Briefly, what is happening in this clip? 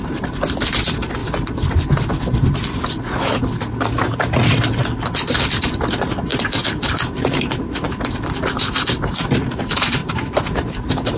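Fingers mixing and scraping rice and noodles with curry gravy across a wooden plate, alternating with close-up eating: a dense run of short wet clicks, squelches and scrapes.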